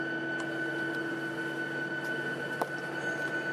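Steady cabin hum inside a Ryanair Boeing 737-800, an even rush of air with a constant high whine and a lower drone underneath. One faint click about two and a half seconds in.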